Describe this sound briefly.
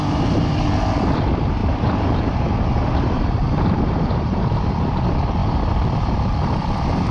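Dirt bike engine running while riding, its pitch rising and falling with the throttle under a dense rushing noise.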